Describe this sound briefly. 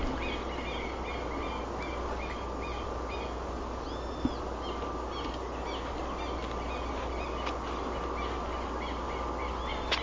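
A small hand hoe scraping and chopping through weeds and soil between lettuce beds, with dense, irregular light clicks and rustling; birds call in the background.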